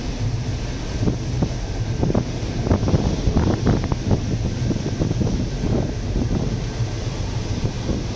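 Strong wind buffeting the microphone: a steady low rumble with crackling gusts, heaviest between about two and a half and four and a half seconds in, over the rush of a very rough sea.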